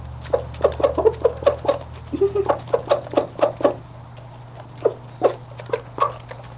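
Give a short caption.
Roosters pecking treats from people's hands: quick, irregular beak taps, coming in clusters, over a steady low hum.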